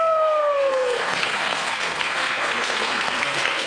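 Audience applauding steadily, with a short falling tone sounding over the clapping in the first second.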